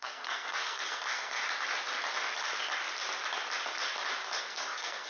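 A small group of people applauding, breaking out suddenly just after the start and keeping on steadily.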